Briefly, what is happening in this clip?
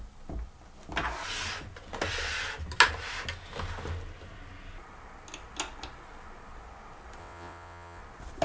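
Handling noise from assembling a plastic mini exercise bike on a wooden table: scattered sharp clicks and knocks as parts are fitted.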